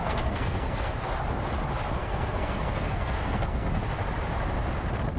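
Vande Bharat Express (Train 18) electric trainset rushing past on the adjacent track, heard from the open doorway of another moving train: a steady, dense roar of wheel, rail and air noise that cuts off near the end.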